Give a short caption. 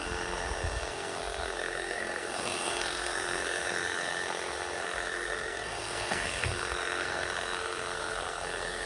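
Wahl KM2 electric animal clipper with a #40 surgical blade running with a steady buzz as it shears a long-haired Persian cat's coat. A few soft low thumps come through over the buzz.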